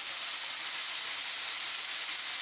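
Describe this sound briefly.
Top-loading washing machine filling with water.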